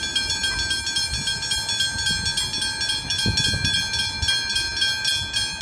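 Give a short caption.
Westinghouse hybrid level-crossing bells ringing steadily in rapid, even strikes, signalling that the crossing is active with its booms down. Occasional low thumps sound underneath.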